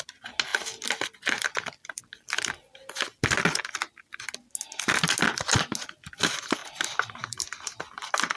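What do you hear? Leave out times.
Clear plastic blister packaging crackling and crinkling in irregular sharp bursts as it is handled and pried open.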